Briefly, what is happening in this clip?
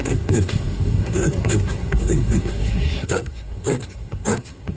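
Kaweco Special mechanical pencil lead scratching on paper, first writing letters in quick, closely packed strokes.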